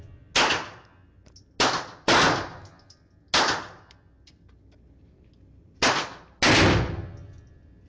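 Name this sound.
metal clang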